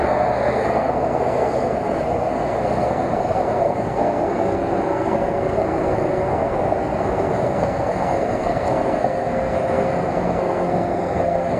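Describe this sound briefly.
Off-road SUV's engine held at high revs under heavy load as the vehicle pushes through deep mud close by, with a steady rumble.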